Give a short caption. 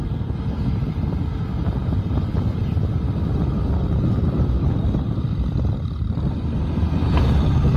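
Kubota M6040SU tractor's four-cylinder diesel engine running under load as it pulls a disc harrow through mud.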